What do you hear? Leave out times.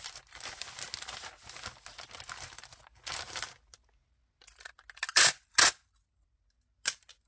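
Pink plastic poly mailer bag crinkling and rustling as it is handled and smoothed flat.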